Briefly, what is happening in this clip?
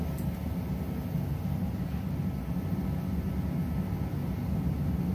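Steady, even mechanical drone of shop machinery running, mostly low-pitched with faint steady tones above it.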